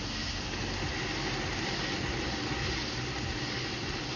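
Thick rib-eye steaks sizzling on a grill grate over burning red oak coals, a steady hiss as grease drips into the fire.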